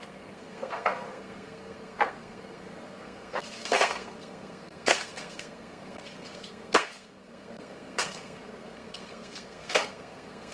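Small drink cartons and clear acrylic organizer bins being set down and shifted on a counter: a series of light knocks and clacks, about eight, spread irregularly.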